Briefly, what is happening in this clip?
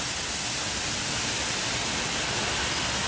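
Oxy-fuel cutting torches on a CNC gantry cutter, hissing steadily as they burn through steel plate.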